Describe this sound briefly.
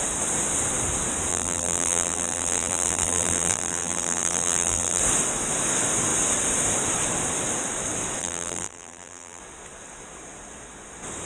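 Rushing river whitewater: a steady roar of rapids around paddleboards, with abrupt jumps in level where shots change.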